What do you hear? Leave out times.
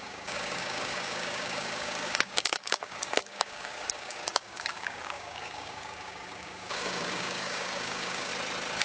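A car's engine running while its tyre rolls over plastic toys and building blocks, crushing them with clusters of sharp cracks and snaps.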